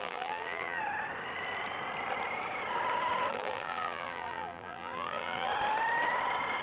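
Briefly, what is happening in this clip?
Remote-control car's motor whining as it is driven around, its pitch repeatedly rising as it speeds up and falling as it slows.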